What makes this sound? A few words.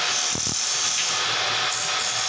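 power tool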